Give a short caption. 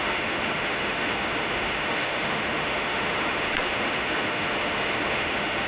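Steady hiss with a few sharp clicks.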